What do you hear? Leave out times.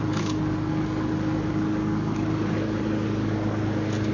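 Honda walk-behind lawn mower engine running steadily under load while cutting grass and leaves, with a few sharp clicks scattered through.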